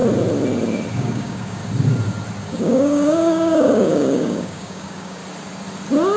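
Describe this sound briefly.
A sick, underweight kitten meowing repeatedly in protest while it is held and has its mouth wiped.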